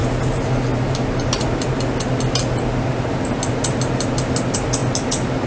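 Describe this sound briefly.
A run of sharp, high ticks over a steady low electrical hum.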